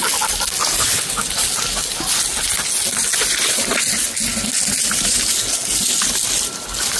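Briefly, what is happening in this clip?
Dogs nosing through dry leaf litter and twigs: a continuous crackling rustle of many small clicks, with dog sniffing and panting.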